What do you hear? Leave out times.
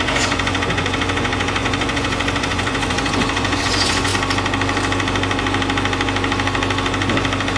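Film projector running.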